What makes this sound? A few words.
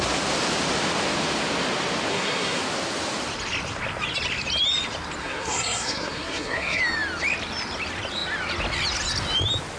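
birds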